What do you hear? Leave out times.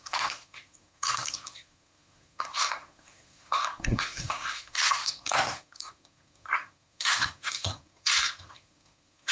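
Kittens biting and clawing at the woven mat soles of house slippers.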